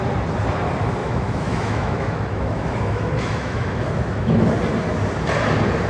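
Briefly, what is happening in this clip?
Ice hockey game in play: steady arena noise with several short scrapes and clacks from skates, sticks and puck.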